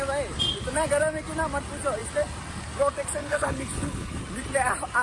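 A man talking almost throughout, over a steady low rumble of road traffic.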